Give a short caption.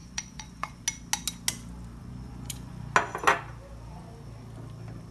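A utensil clinking and scraping against a ceramic bowl and a small aluminium pan as beaten duck egg mixture is scraped out of the bowl into the pan: a quick run of sharp clinks.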